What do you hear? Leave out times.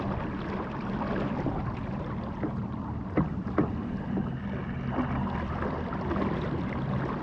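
Motor of a Vibe Yellowfin 100 kayak driving it along.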